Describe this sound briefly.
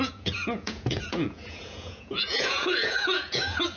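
A man coughing repeatedly in a fit of short coughs.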